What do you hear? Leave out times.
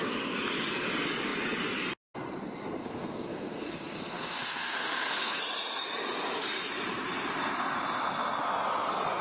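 Kingtech K-180G2 turbine of a radio-controlled model jet running with a high whine over a loud rush.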